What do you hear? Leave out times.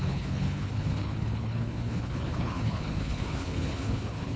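Busy city road traffic heard from the sidewalk: cars, motorbikes and heavier vehicles running past with a steady roadway hum.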